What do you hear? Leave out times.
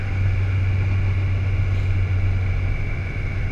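Motorcycle engine running while riding.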